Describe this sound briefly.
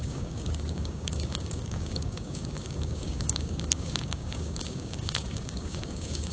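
Low flames of a prescribed ground fire burning through dry pine needle litter, giving scattered sharp crackles, over an irregular low rumble of wind on the microphone.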